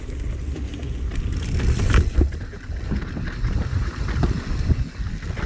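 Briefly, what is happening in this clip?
Wind buffeting the microphone while a mountain bike rolls fast down a dirt trail, with tyre noise and frequent small knocks and rattles from the bike.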